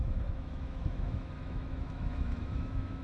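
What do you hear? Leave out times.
Diesel engines of an excavator and a dump truck running steadily with a deep rumble as the excavator loads the truck.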